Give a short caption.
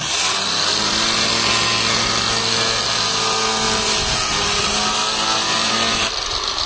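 Large electric angle grinder with a sanding pad running against hardwood, its motor whine wavering in pitch as the pad is pressed into the wood.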